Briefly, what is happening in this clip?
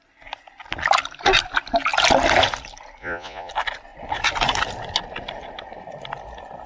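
Muffled underwater sound from a camera below the surface: scattered clicks and short gurgles with long quiet gaps.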